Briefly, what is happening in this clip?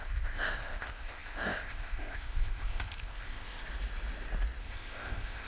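Whitewater rushing and splashing around a surfboard, heard close to the board's nose, with wind buffeting the microphone as a steady low rumble and short splashes throughout.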